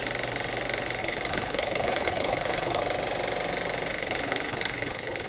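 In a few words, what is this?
motor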